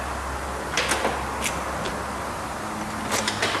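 A few faint, sharp clicks and taps of Vespa keys being handled, over a low steady room hum.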